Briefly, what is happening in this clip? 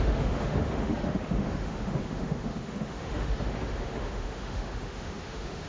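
Thunderstorm.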